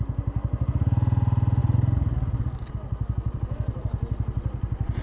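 Bajaj Pulsar N160's single-cylinder engine idling with steady, even firing pulses, about a dozen a second. A louder low hum swells for about a second near the start.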